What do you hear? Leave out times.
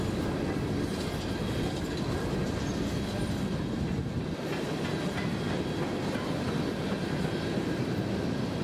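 Freight train of coal hopper cars rolling past: a steady rumble and clickety-clack of steel wheels over the rail joints, with faint high wheel squeal.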